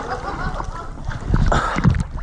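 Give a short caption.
Water splashing and lapping against a camera held at the waterline, as a swimmer surfaces from a free dive and treads water.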